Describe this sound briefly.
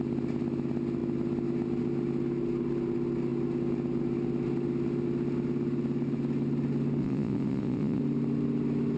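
Racecar engine running hard at a nearly steady pitch, heard loud from inside the cockpit while the car laps the oval at speed.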